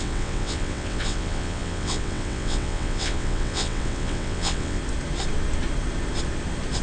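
Ballpoint pen scratching on paper in short, quick shading strokes, quiet and irregular, about two strokes a second.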